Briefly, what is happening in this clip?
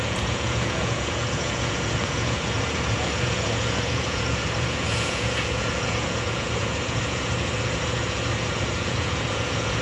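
An engine idling steadily, a constant low hum that does not change.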